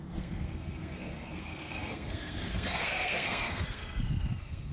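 Losi 8ight-E electric buggy's brushless motor and drivetrain whining, the pitch rising and falling with the throttle. About two and a half seconds in it gets loudest, with a rush of tyre and dirt noise, and the whine then drops in pitch as it slows or moves away. Low wind rumble on the microphone runs underneath.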